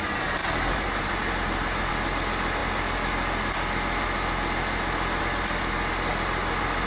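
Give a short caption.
Fire engine's engine running steadily close by, a constant low hum.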